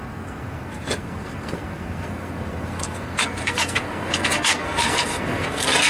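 Metal jacking gear being worked under a car: a few sharp metallic clicks, then a short scraping rasp near the end as the jack and jack stand are repositioned, over a steady low background hum.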